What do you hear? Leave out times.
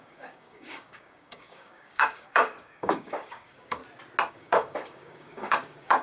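A wooden baton hammering the spine of a large curved fish knife to drive it through tuna head and bone on a wooden chopping block. About a dozen sharp knocks come in quick pairs and threes, with a short pause after the first four.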